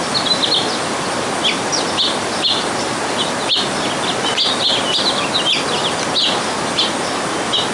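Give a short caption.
Sparrows and finches chirping: short, high chirps in scattered clusters.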